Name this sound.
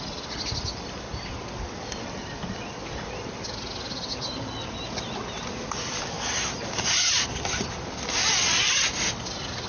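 outdoor ambience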